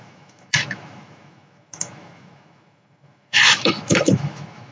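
Computer mouse clicks: one sharp click about a second in, a faint one near two seconds, and a quick run of several clicks around three and a half to four and a half seconds.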